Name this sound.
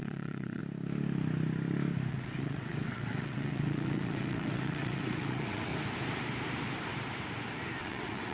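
floodwater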